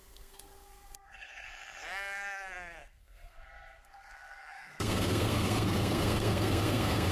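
Sheep bleating faintly: a long, wavering bleat about one and a half seconds in, with weaker calls before and after it. A little past halfway the sound switches abruptly to a louder, steady noise with a low hum.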